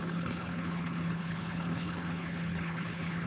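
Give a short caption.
Square-body truck's engine idling steadily while it warms up, heard from underneath the truck: an even, unchanging low hum with no revving.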